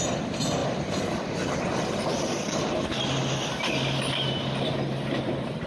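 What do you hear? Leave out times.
Freight train of enclosed autorack cars rolling past at slow speed, wheels clicking irregularly over rail joints. A couple of brief high wheel squeals are heard.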